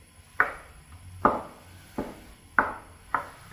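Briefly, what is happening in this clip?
About nine sharp knocks from kitchen utensils at irregular intervals, each dying away quickly.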